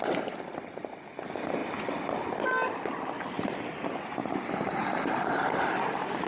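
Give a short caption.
Fireworks going off: a scatter of sharp pops and bangs, near and distant, all through.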